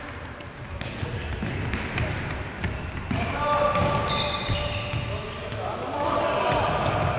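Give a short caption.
Indoor five-a-side football being played in an echoing sports hall. Players shout and call to each other, and the ball is kicked and bounces with sharp thuds off the hard court.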